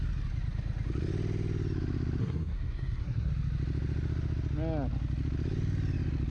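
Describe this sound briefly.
2019 Triumph Scrambler's parallel-twin engine running while riding a rough dirt track, its pitch rising and falling as the throttle opens and closes.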